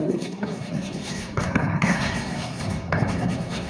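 Chalk writing on a blackboard: scratchy strokes with a few sharp taps of the chalk against the board.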